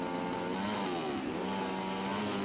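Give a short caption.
Drag-racing motorcycle engines. A steady engine note fades out.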